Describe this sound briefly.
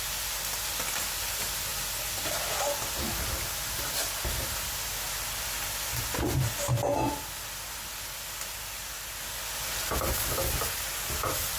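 Leafy greens sizzling as they stir-fry in a hot wok, with the scrape and knock of a wooden spatula turning them.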